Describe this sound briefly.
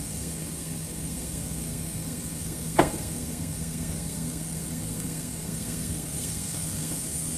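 Beef sizzling on a stainless-steel flat-top teppan griddle.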